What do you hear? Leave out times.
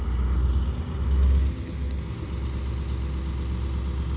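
Class 73 electro-diesel locomotive starting its diesel engine.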